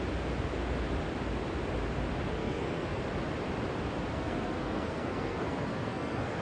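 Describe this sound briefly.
River water pouring over a low stepped weir: a steady, even rushing.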